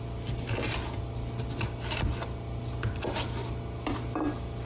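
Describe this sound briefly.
Chef's knife slicing a green bell pepper on a plastic cutting board.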